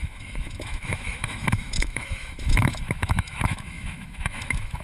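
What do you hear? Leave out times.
A free-runner's footfalls, scuffs and hand contacts on roof tiles and stone, picked up close on a body-worn action camera: irregular knocks and scrapes.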